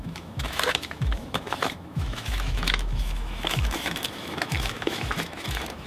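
Crumpled paper crinkling and rustling in the hands as a wrapped paper packet is handled and unfolded, in irregular crackly bursts, with soft low thumps scattered through.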